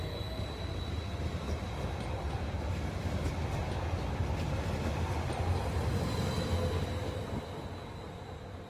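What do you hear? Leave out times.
A freight train rolling past, its wagons rumbling and its wheels clicking over rail joints.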